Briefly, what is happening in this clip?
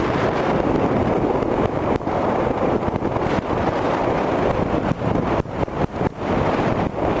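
Steady rush of wind on a scooter-mounted camera's microphone at riding speed, with the Suzuki Skywave 250 Type M's single-cylinder four-stroke engine running underneath. The level dips briefly a few times.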